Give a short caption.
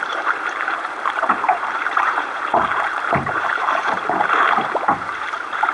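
Sea kayak being paddled through choppy water: water rushing and splashing along the hull, with scattered short knocks and slaps from the paddle strokes.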